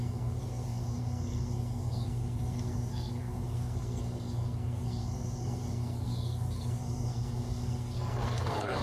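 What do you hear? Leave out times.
Outdoor ambience.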